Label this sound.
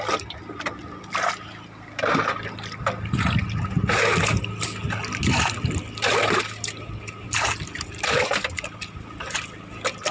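water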